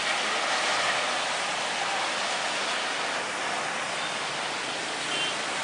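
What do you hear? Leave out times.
Steady hiss of rain falling, even and unchanging.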